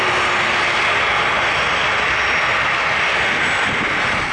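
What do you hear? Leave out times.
Jet engines of taxiing airliners, a McDonnell Douglas MD-11F freighter and a rear-engined regional jet close by, running at taxi power.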